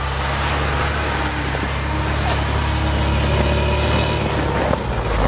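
UAZ Patriot SUV engine running under load as the vehicle drives through deep snow, steadily growing louder as it comes close, its note dropping near the end.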